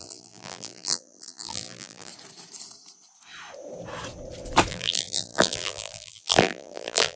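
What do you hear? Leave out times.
Hands squishing, pressing and stretching glossy slime: irregular sharp clicks and pops, with recurring stretches of high, sticky crackle as the slime is pulled apart.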